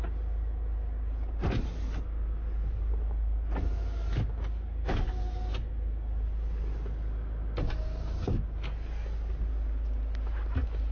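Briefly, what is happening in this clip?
Kia Sorento's 2.0-litre diesel engine idling, a steady low rumble heard inside the cabin. Scattered clicks and light knocks from switches and interior trim being handled sit over it.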